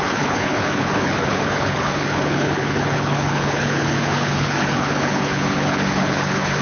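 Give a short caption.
Plastic film washing line with squeezer running: a loud, steady machine noise with a low hum from the motors and rotating washers, with no change in rhythm or level.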